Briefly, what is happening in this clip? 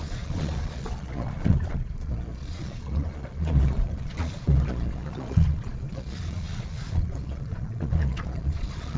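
Wind buffeting the microphone over a low rumble.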